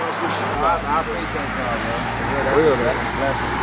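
Voices of several people talking indistinctly, over a steady low rumble that sets in about a second in.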